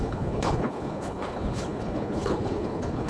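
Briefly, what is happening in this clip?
Tennis balls struck by rackets and bouncing on a hard court.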